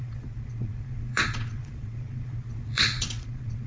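Pliers' cutting jaws snipping through small insulated conductor wires, trimming them flush with a connector's contact carrier: two sharp snips about a second and a half apart.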